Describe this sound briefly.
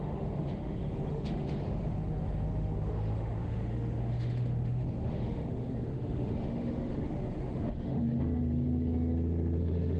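Straight-piped Cat C15 diesel engine of a Peterbilt truck running loud.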